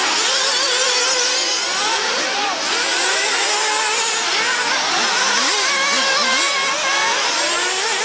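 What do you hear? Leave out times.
Several 1/8-scale RC off-road buggies racing, their small nitro engines revving up and easing off over and over as the cars take the corners and straights, many engine notes overlapping.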